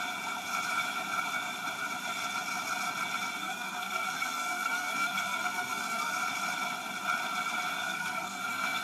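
Home-built Gingery milling machine running steadily with a constant whine from its motor and spindle drive while a drill bit feeds into an aluminium V-pulley.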